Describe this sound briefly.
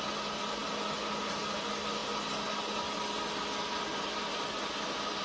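Small flat-die feed pellet mill driven by an electric motor, running steadily under load as it presses corn and chopped green leaves into pellets. A steady hum sits under the machine noise.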